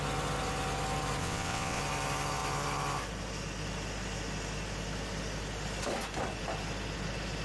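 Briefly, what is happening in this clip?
Engine running steadily.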